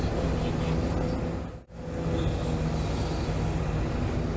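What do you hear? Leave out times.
Hydraulic RC excavator running, its pump giving a steady whine over mechanical noise.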